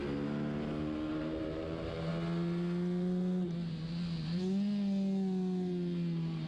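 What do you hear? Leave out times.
A 125cc racing minibike's engine running hard on track, heard from a camera mounted on the bike itself.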